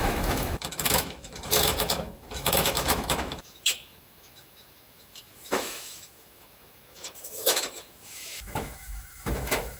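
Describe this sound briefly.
Metal clicking and rattling as a kerosene stove is handled and lit.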